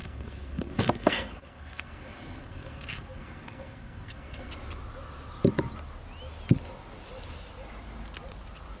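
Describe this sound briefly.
Onions being peeled with a kitchen knife: the blade cutting and scraping off dry onion skin, with sharp clicks of the knife against a wooden cutting board.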